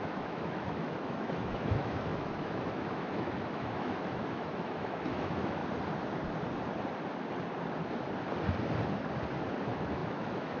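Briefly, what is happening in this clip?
Mountain stream rushing steadily over a shallow, rocky riffle.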